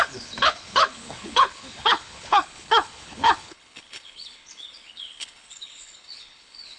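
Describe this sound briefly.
Recorded animal calls.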